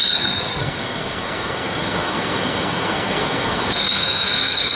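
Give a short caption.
Altar bells ringing at the elevation of the consecrated host: three short double rings.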